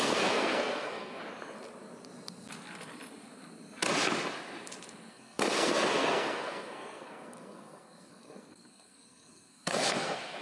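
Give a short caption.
Consumer artillery shells (Assorted Artillery Shell FCC2015P) fired one after another from a mortar tube.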